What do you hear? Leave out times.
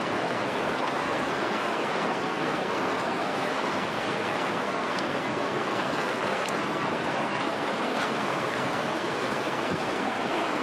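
Shallow mountain river rushing steadily over rocks.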